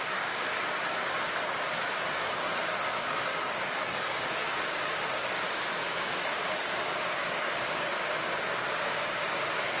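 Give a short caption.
Kadıoğlu walnut huller running: a steady rushing noise from its spinning brush-lined drum and water sprays as walnuts tumble inside.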